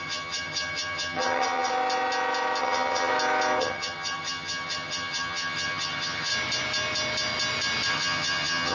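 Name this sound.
crossing bell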